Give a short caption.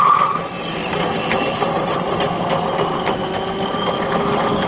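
Sped-up running sound of a Keihan limited express electric train: a steady mix of motor whine and running noise whose tones slowly fall and rise in pitch.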